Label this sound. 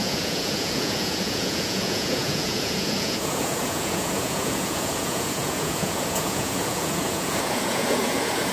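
stream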